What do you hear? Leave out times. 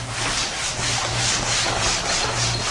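Handwriting: a run of quick, scratchy rubbing strokes, with a faint low hum underneath.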